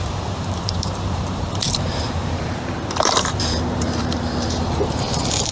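Lures and the lid of a plastic tackle box being handled, giving two sharp clicks and a few lighter ticks and rattles over a faint steady background.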